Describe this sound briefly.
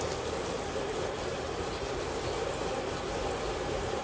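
Whole gurame fish deep-frying in a wok of hot oil: a steady bubbling sizzle.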